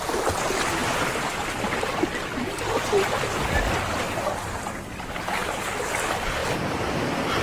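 Ocean surf rushing, a steady wash of noise that dies away near the end.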